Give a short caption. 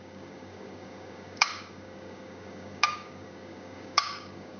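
Bosch KE-Jetronic idle air control valve clicking sharply with a short metallic ring as its rotary slide is switched and snaps over.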